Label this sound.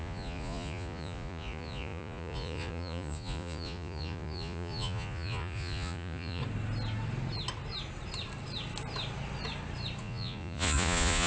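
birds, disc sander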